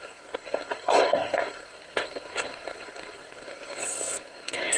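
Metal clicks of a chainsaw clutch drum being fitted onto the clutch and crankshaft: one sharp click about a second in, then several lighter taps, and a brief soft rustle near the end.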